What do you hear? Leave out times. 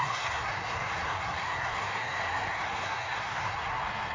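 Boeing 737-800's CFM56-7B jet engines running loud and steady as the airliner rolls out on the runway just after touchdown: a dense rush of jet noise with a low rumble underneath.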